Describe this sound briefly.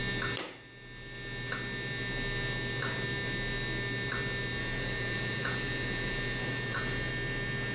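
EMFields Acoustimeter RF meter's speaker sounding out the Fitbit's pulsed wireless signal.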